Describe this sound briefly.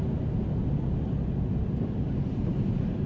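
Steady rumble of a car on the move, with engine and tyre-on-asphalt noise heard from inside the cabin.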